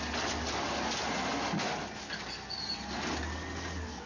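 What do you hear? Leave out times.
Peterbilt 320 automated side-loader garbage truck at work: the diesel engine revs up and down as the hydraulic arm lifts and dumps carts, with sharp knocks of carts hitting the hopper and hisses of the air brakes.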